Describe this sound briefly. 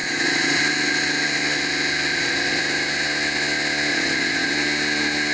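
Home-built pulse battery charger running with a steady, high-pitched electric buzz and whine, charging a 12 V car battery from two 12 V batteries in series.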